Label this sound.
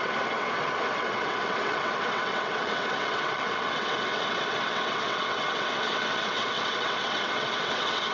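metal lathe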